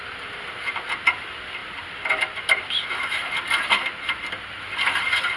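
Metal oil dipstick being slid back down its tube on a Ford F-250 engine that is not running, making a series of light clicks and scrapes, with a denser scraping rustle near the end.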